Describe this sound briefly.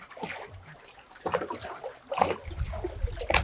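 Dogs splashing about in water, with irregular splashes throughout.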